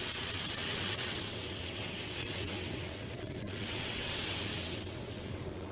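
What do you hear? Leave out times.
Granulated sugar poured in a steady stream into a stainless-steel Thermomix mixing bowl onto raw eggs, a continuous hiss that swells and dips slightly as the pour varies.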